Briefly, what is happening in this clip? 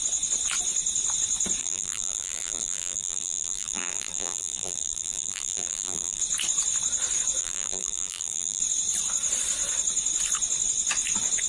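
Steady high-pitched insect chorus, heard throughout. Over it come scattered soft clicks and smacks of eating by hand: fingers mixing rice and chewing fried silkworms, a few sharper clicks standing out.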